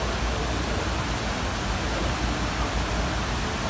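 Steady hiss of indoor room noise with a low, even hum underneath.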